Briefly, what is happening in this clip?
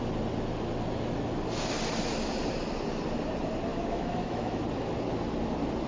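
Electric subway train at an underground platform, running steadily before departure.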